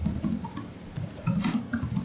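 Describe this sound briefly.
Typing on a computer keyboard in irregular bursts of key clicks, with several louder, sharper key strikes.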